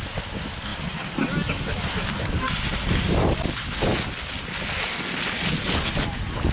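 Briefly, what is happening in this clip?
Wind buffeting a handheld camera's microphone outdoors: an uneven, gusty low rumble, with faint voices in the background.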